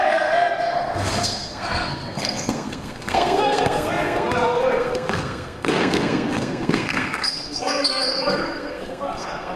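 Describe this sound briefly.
Basketball game in a gymnasium: a ball bouncing on the hardwood court among players' voices calling out, with the hall's echo.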